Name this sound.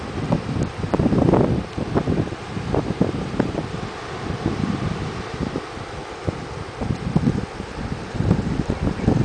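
wind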